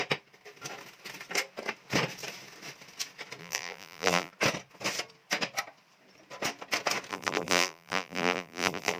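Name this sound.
angle grinder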